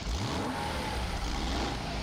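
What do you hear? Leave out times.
An engine running and being revved up and back down several times.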